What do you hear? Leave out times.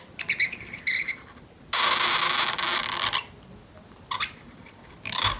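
Calligraphy pen scratching across paper as Persian letters are drawn: a few short strokes.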